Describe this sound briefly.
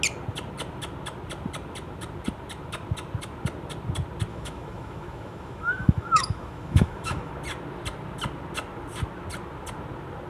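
Small caged pet parrots chirping.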